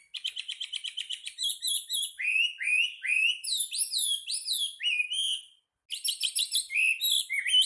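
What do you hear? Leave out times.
Chinese hwamei singing loud, fast phrases of rich whistles and sliding notes. The phrases are broken by rapid rolling trills of quickly repeated notes and come in long bursts with brief pauses between them.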